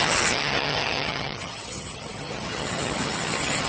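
Soft, gentle surf washing on a sandy beach: an even hiss of water that fades away about halfway through and swells back up toward the end.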